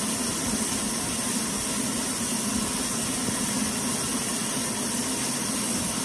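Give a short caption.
Horizontal band sawmill running steadily, its blade sawing lengthwise through a large log: a continuous machine hum and whir.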